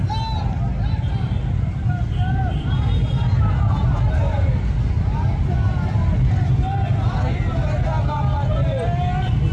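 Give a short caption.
Many motorcycle engines running together in a slow-moving rally, under the voices of a large crowd calling and talking over one another.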